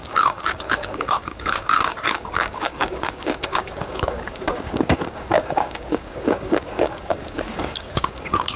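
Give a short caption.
Close-miked crunching and chewing of dry, brittle clay-like sticks: a dense run of sharp crackling crunches.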